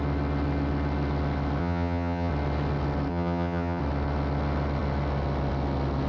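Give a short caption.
Engine and propeller of a light aircraft running steadily at cruise power, heard close up from the pilot's helmet camera.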